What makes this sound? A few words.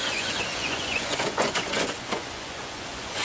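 RC car motor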